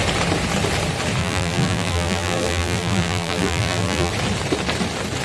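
Steady rain falling on shallow water, a dense patter of drops, with a low steady hum underneath.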